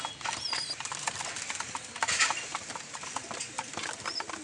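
Domestic pigeons pecking grain off a hard floor: a rapid, irregular patter of beak taps, with a brief louder rustle about two seconds in.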